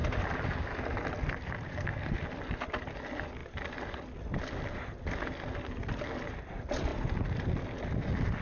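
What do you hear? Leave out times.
Trek Marlin 6 hardtail mountain bike rolling down a gravel trail: a continuous rumble of tyres on loose gravel, with many short rattles and knocks from the bike over bumps.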